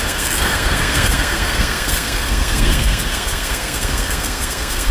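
Sea waves washing against a rocky shore, under a gusty low rumble of wind on the microphone.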